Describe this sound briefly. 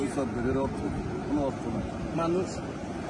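Men talking in conversation, in short bursts of speech, over a steady background rush of noise.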